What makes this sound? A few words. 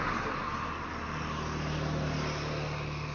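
rooster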